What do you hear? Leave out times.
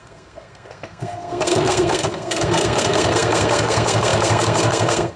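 Singer Heavy Duty 4432 sewing machine stitching through a leather strap.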